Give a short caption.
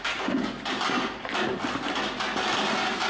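Hands kneading soft wheat-flour dough in a plastic basin.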